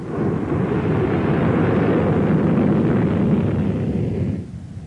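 Messerschmitt Me 163 Komet's liquid-fuel rocket motor firing as the plane starts its takeoff run: a loud, steady rushing noise that builds over about a second, holds, then drops away a little past four seconds in.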